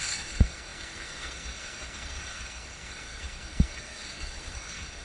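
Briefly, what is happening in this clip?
Skis sliding over packed snow while being towed up a T-bar.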